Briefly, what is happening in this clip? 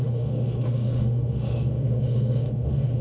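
Hair being brushed and worked by hand close to the microphone: short, soft scratchy strokes.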